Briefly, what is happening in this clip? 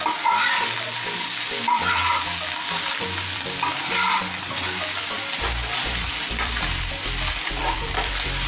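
Small whole chuna fish sizzling steadily as they shallow-fry in oil in a flat pan, with a spatula scraping the pan and turning them again and again.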